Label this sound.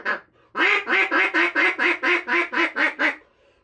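duck call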